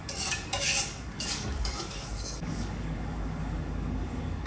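A metal skimmer scraping and clinking against a kadai and a glass bowl as fried bitter gourd is lifted out of the oil, in a few short bursts of clatter, with one sharp clink near the end.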